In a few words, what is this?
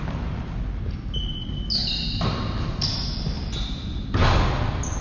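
basketball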